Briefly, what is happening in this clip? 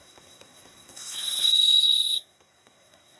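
A 1921 Empire B-30 toy steam engine running with a steady, rapid beat.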